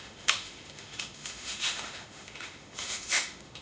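Hands handling LEGO packaging, a small white cardboard box among plastic parts bags: light rustling and crinkling, with a sharp click about half a second in and a louder rustle a little after three seconds.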